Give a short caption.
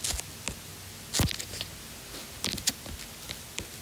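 Typing on an iPad's on-screen keyboard: a string of light, irregularly spaced taps and clicks, about a dozen, as letters are entered one at a time.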